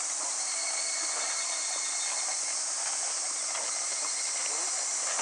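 Steady high drone of insects in an outdoor arena, with a few faint soft hoof-falls of a trotting horse on sand.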